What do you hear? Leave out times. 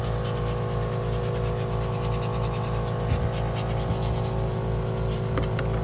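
A motor engine runs steadily, with an even low pulse under a hum of several fixed tones.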